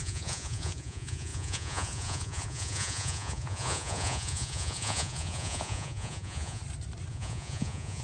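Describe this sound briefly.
Close rustling and crinkling of gear being handled, with many small scattered clicks, over a steady low rumble.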